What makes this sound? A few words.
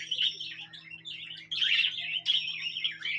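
parrot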